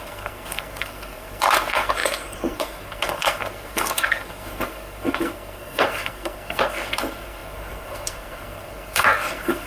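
Kitchen knife slicing packaged beetroot on a plastic cutting board. The blade knocks against the board at irregular intervals, with louder knocks about one and a half seconds in and again near the end.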